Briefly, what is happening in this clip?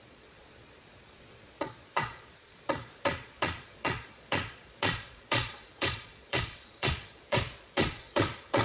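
Hammer driving nails into wood.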